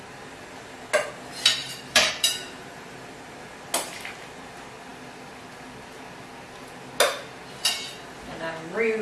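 A metal skimmer clinking against a stainless steel stockpot as blanched tomatoes are lifted out of the hot water: about seven sharp, irregular clinks over a steady low background.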